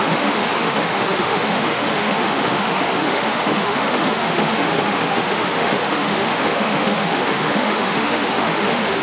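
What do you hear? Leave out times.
Waterfall: a steady, unbroken rush of falling water, even in level throughout, with little deep rumble.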